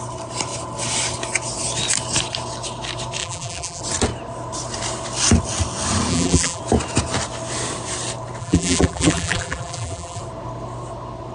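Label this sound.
plastic wrap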